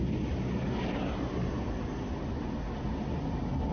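Steady road and engine noise heard from inside a moving car's cabin, with a slight swell about a second in.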